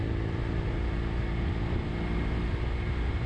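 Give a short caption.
BMW F 800 GS parallel-twin engine running at a steady road speed, mixed with wind rushing over the bike-mounted microphone.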